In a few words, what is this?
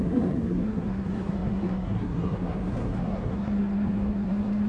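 car engine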